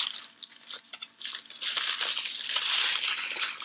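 Thin paper wrapping crinkling and rustling as a mounted art print is slid out of it: a short burst right at the start, then a longer stretch of crinkling from about one and a half seconds in that fades near the end.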